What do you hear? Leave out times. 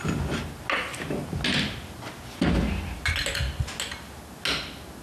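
Metal knocks and clanks as a copper pipe is handled and fitted into a stand-mounted pipe bender and its lever arm is moved: a string of separate sharp knocks.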